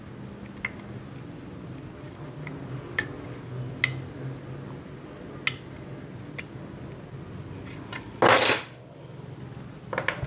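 Light metallic clicks and taps of a flat metal tool against the steel stator core as the slot insulation films are pressed down into the slots. About eight seconds in comes a louder noise lasting half a second, then a few knocks near the end.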